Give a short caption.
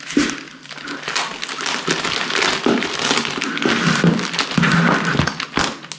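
Clear plastic sheeting and plastic wrap crinkling and crackling as gloved hands bend and press a resin-coated plastic sheet into a lampshade shape.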